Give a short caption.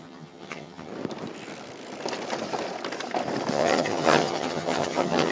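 Mountain bike riding fast down a rough dirt downhill trail: tyres rolling over dirt and rocks, with frequent knocks and rattles from the bike.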